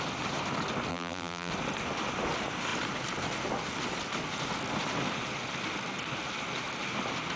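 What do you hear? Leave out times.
Steady hiss of a dog sled gliding over packed snow behind a running husky team.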